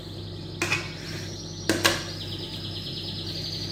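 A bird trilling steadily at a high pitch in the background, with two short knocks about one and two seconds in, over a low steady hum.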